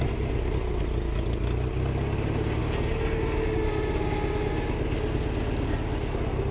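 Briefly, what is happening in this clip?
Old front-loader tractor's engine running steadily.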